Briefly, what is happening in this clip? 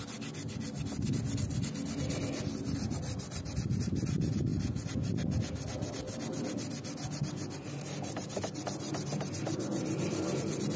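Scotch-Brite pad rubbed by hand over the engine's cylinder head face where the tandem pump mounts: a scratchy scrubbing in uneven strokes. The pad is cleaning old gasket and silicone residue off the mating surface before the new gasket goes on.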